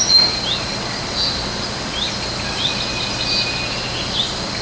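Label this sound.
birds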